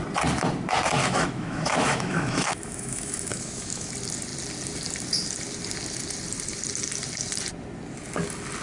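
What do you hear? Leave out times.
Cleaver chopping cabbage on a wooden cutting board.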